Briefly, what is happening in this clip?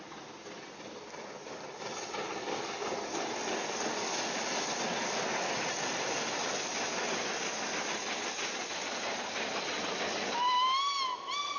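LNER K4 steam locomotive No. 61994 The Great Marquess approaching with a train.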